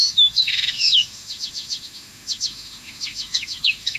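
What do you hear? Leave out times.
Common linnet singing.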